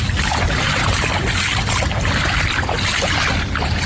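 Feet wading through shallow floodwater: irregular sloshing splashes, a few a second, over a low steady rumble.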